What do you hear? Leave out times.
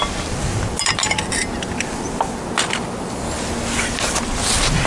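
Curry being scraped out of an iron frying pan onto a metal plate with a wooden spatula: repeated clinks and taps, each leaving the plate ringing briefly. It comes in a short bout.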